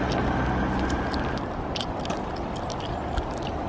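Longboard put down and rolling on asphalt: a steady low rumble with scattered light clicks and taps from footsteps and the board's wheels.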